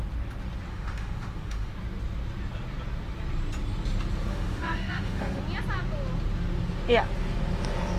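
Car idling, heard from inside the cabin as a steady low rumble, with faint voices over it.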